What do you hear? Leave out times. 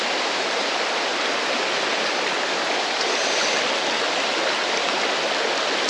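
Small mountain creek running over rocks.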